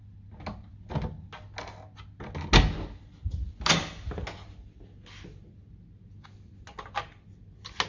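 Hotel room door being unlocked and opened: a run of lock and handle clicks and knocks, with heavy thunks about two and a half and three and a half seconds in.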